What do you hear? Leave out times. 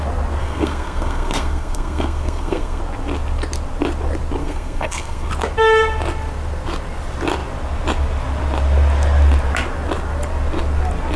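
Close-miked eating: biting into crunchy raw vegetables and raw seafood salad, chewing with repeated crunches and mouth clicks.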